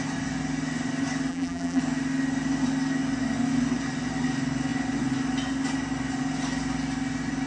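An engine running steadily, a low even hum with no change in speed, heard through a television's speaker.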